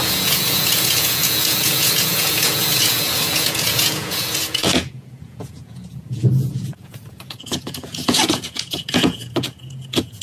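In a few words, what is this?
spray can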